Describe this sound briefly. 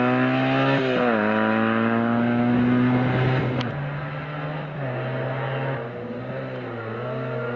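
Race-prepared Fiat 500's small engine revving hard and falling back over and over as it weaves through a cone slalom, its pitch climbing and dropping with each throttle lift and gear change.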